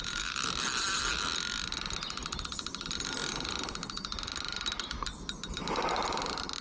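A carp fishing reel's drag clicking in a rapid, continuous run as a hooked carp pulls line off hard. The clicking lulls briefly about five seconds in, then carries on.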